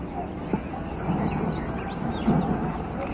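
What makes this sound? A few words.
outdoor ambience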